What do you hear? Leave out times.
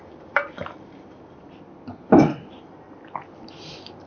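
A few short clinks and clatters of small hard objects being handled.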